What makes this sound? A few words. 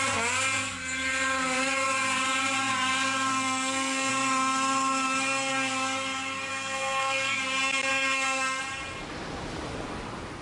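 RC snowmobile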